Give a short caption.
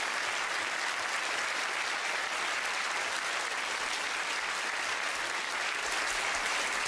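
Large audience in a lecture theatre applauding, a steady, even clapping.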